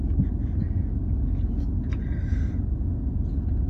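Low, steady hum of a car interior, with faint mouth clicks from chewing and a brief soft rustle about two seconds in.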